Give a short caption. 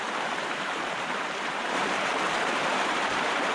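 Shallow rocky stream running over stones, a steady rush of water.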